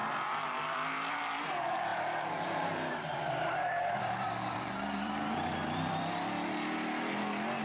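BriSCA F1 stock car's V8 engine revving hard through a bend, its pitch climbing and dipping several times, with tyres squealing as the car slides.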